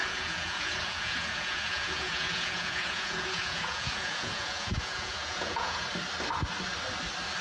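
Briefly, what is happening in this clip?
Tap water running steadily into a stainless steel sink while hands are washed under it, with a few small knocks.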